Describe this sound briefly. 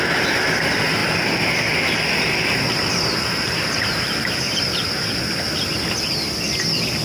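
Outdoor hillside ambience.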